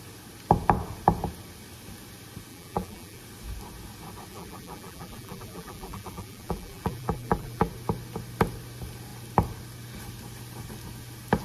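Wooden spatula knocking and scraping against a worn, formerly nonstick frying pan as an egg is scrambled into fried rice, over a faint sizzle. A cluster of loud knocks comes about half a second in, then a run of quick light taps, then a few single knocks.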